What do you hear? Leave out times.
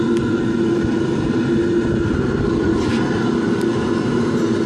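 Aluminium melting furnace running: a steady mechanical drone with several held tones, unchanging throughout.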